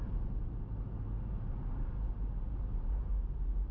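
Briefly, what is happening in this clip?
Car driving along a city street: steady low road rumble and tyre noise.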